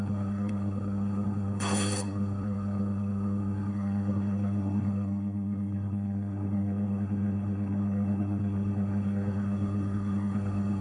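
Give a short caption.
Chicken cutting machine's electric motor running with a steady low hum.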